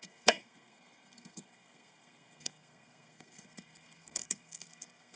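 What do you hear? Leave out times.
Scattered clicks, taps and knocks of hands probing a cut-open muskmelon at close range.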